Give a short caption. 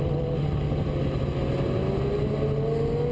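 Motorcycle engine heard onboard under heavy wind rush on the microphone.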